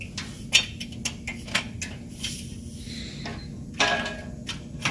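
A series of sharp metal clicks and knocks, some with a short ring, as a steel shelving center rail is fitted with its end tabs into the slotted uprights of an end cap.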